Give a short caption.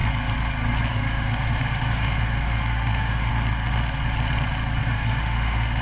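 Coleman CT200U mini bike's 196cc single-cylinder four-stroke engine running steadily while riding.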